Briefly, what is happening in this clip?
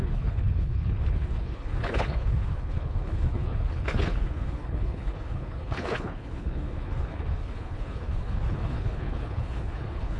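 Steady low wind rumble on a bicycle-mounted camera's microphone while riding, with a handful of sharp clicks and knocks from the bike over cracks in the path.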